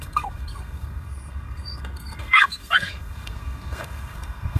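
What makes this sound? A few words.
dog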